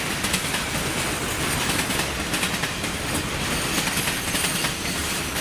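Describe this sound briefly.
Freight cars of a Norfolk Southern train (boxcars, tank cars and covered hoppers) rolling past at steady speed: a continuous rumble of wheels on rail with a dense run of clicks as the wheels cross rail joints.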